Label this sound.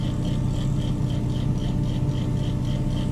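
crane engine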